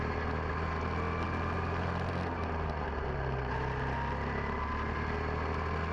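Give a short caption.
Quarter midget race car's small single-cylinder engine running at speed, heard on board.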